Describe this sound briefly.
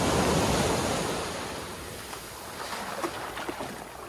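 Small shore-break waves washing up a sandy beach and draining back.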